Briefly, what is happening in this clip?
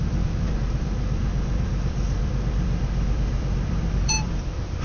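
Car driving, heard from inside the cabin: a steady low engine and road rumble.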